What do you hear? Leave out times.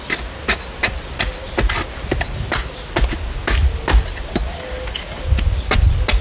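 Side axe chopping down the edge of a thin willow trug board stood upright on a wooden chopping block.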